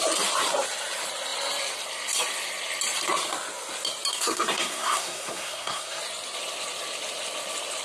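A metal spoon scraping and clinking against the sides of a pressure cooker pot as chicken pieces are turned through masala, in irregular strokes bunched in the first half, over a steady sizzle.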